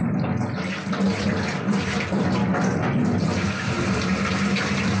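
Potato and knol khol curry bubbling steadily as its gravy simmers in a kadai, a dense watery bubbling with small irregular pops.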